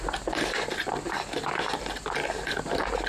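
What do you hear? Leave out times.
A spoon stirring rehydrating freeze-dried roast beef and vegetables inside a foil-lined meal pouch, the pouch crinkling and crackling with each stir.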